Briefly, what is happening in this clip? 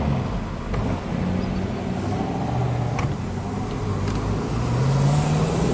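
Saleen S7 Twin Turbo's twin-turbocharged 7.0-litre V8 driving on the road, heard from a following car: the engine note rises and falls with throttle and gear changes.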